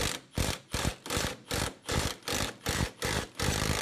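Impact wrench hammering in short bursts, about three a second, then running steadily for about the last second. It is driving the forcing screw of a tie rod end puller to press a rusty wheel stud out of the hub flange.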